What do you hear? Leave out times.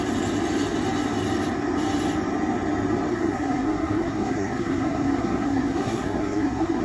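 Dental lab bench dust extractor running with a steady drone of several fixed tones.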